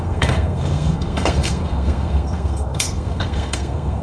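Center-bar clamp and quick-release fittings of a QU-AX twin unicycle being worked by hand: a few light metallic clicks and rattles, the sharpest click about three seconds in.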